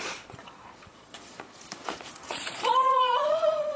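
A few light clacks of plastic toy lightsabers, then about three seconds in a long, high-pitched wordless yell that wavers and then holds for over a second.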